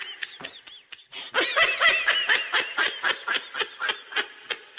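High-pitched giggling laughter: a quick run of short repeated laughs, about four or five a second, faint at first and louder from about one and a half seconds in.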